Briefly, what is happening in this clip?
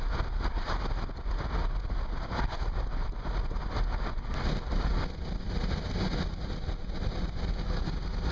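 Steady road and wind noise inside a car cruising on a highway.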